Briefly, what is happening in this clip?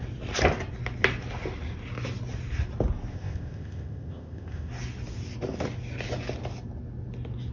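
Paper pages of a paperback photobook turned by hand: soft rustles and swishes, with a few sharper page flips scattered through, over a steady low hum.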